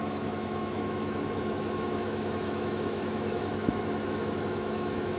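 Steady background hum and hiss with several constant tones, and one short click about three and a half seconds in.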